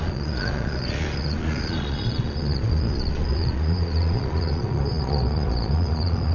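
Crickets chirping: an even, high pulsing trill of about three pulses a second, over a low steady hum.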